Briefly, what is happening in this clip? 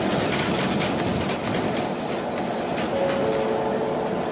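Cabin noise inside a moving BYD large electric bus: a steady road and tyre rumble with a few small knocks and rattles. A faint whine from the electric drive comes and goes.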